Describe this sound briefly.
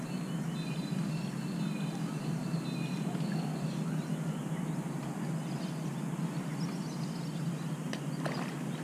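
Birds chirping over a steady low hum, with a few light clicks later on.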